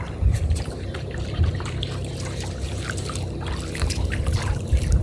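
Small waves lapping and trickling against the hull of a boat drifting on calm sea, a patter of small splashes over a steady low rumble.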